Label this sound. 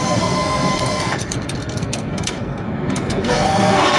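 machine whine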